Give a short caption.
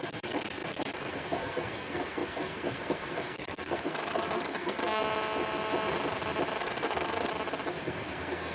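Passenger train running at speed, heard from inside the coach: a steady rumble with the wheels ticking over the track.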